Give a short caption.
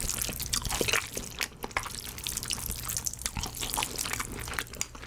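Person eating jjapaghetti black-bean noodles with kimchi.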